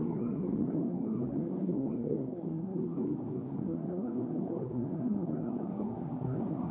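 A steady low rumble that holds the same level throughout, with no distinct events.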